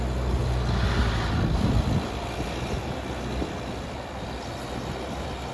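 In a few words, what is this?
harvester engine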